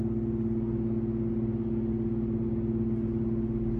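Steady mechanical hum holding two constant pitches, unchanging throughout.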